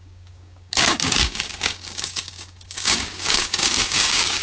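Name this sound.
packaging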